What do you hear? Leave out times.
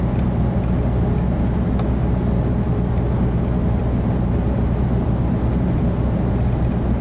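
Steady drone of a semi-trailer truck's diesel engine with tyre and road noise, heard from inside the cab while cruising at an even speed on a two-lane road.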